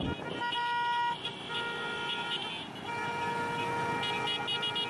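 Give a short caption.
Several motorcycle horns honking at once from a convoy of boda-boda motorcycles, some held as long notes and others tooted in quick short beeps, over engine and road noise.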